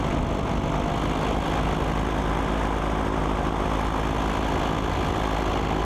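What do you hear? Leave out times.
Paramotor engine and propeller running steadily in flight, a loud, continuous engine drone.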